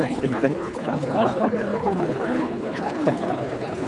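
A large crowd chattering: many voices talking at once and overlapping, with no single voice standing out.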